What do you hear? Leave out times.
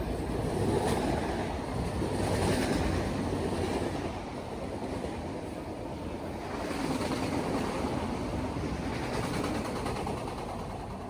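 Freight train autorack cars rolling past close by.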